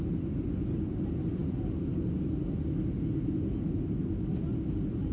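Steady low cabin rumble of a Boeing 737-700 in flight, its CFM56-7B engines and the airflow heard from inside the cabin at a window seat over the wing.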